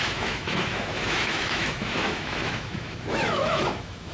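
Fabric rustling and swishing in uneven strokes as a striped linen cushion cover is handled and pulled over a pillow insert.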